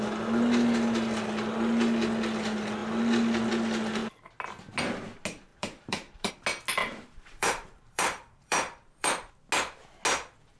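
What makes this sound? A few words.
hammer on anvil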